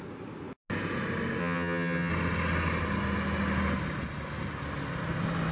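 Farm tractor's diesel engine running steadily while towing a boat trailer over sand, its pitch drifting slightly lower. It starts abruptly after a short stretch of quieter surf.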